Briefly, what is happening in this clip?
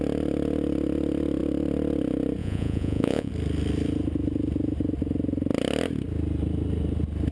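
Sport ATV engine running hard up close from on board, its pitch rising and falling as the throttle is worked, with clatter from the quad jolting over rough ground and a few sharp knocks.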